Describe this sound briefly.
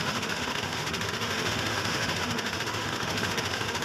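Engine of a sand-dredging pump running steadily, over the rush of sand-and-water slurry pouring into a sand boat.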